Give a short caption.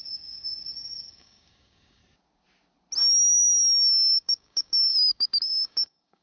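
High, thin hazel grouse call whistles.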